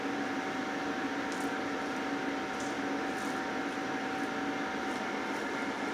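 Hands squeezing and shaping raw ground chicken into burger patties, with soft, faint squishing, over a steady hum. A sharp click comes near the end.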